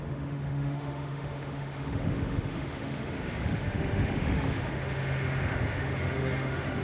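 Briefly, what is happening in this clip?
PCC streetcar running on the line: a steady low hum that grows louder.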